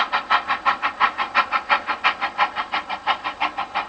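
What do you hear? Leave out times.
Steam locomotive working hard as it hauls its train away, its chimney exhaust beating in a fast, even rhythm that grows steadily fainter as the train recedes.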